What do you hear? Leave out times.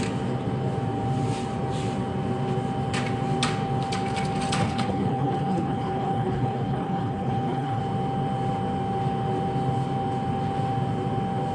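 Steady mechanical hum with a constant mid-pitched whine running underneath.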